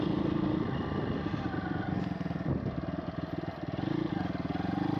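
Pit bike's small single-cylinder four-stroke engine running under way, dipping about halfway through and picking up again near the end.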